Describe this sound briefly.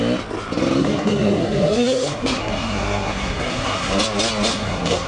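Kawasaki KDX200 two-stroke dirt bike engine being ridden on a trail, its pitch rising and falling over and over as the throttle is worked and gears change.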